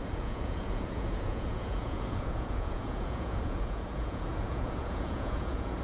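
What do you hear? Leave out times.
Steady low rumble of a car driving on a snowy highway, heard from inside the cabin: tyre, road and engine noise with no break.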